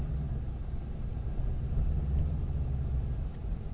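Low steady rumble inside the cabin of a Mercury Grand Marquis reversing, its V8 engine running; the rumble eases about three and a half seconds in.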